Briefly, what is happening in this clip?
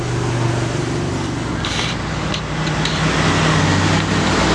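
A motor vehicle engine running steadily.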